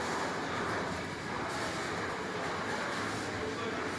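Freight train of container wagons passing close by: a steady noise of the wagons' wheels running on the rails.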